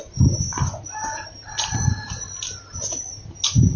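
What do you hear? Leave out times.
A person eating fried fish close to the microphone.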